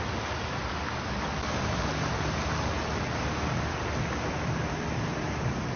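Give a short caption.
A plaza fountain's water jet falling and splashing into its pool: a steady, even rush of water.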